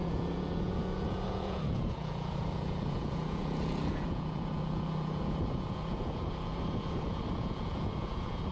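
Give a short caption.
Small motorcycle engine running steadily while riding, with wind noise.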